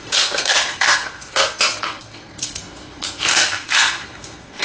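Kitchen scissors cutting through the hard shell of a king crab leg: a run of sharp, crackling crunches at an irregular pace, some in quick pairs.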